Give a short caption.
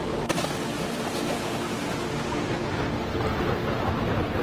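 Steady rush of river water.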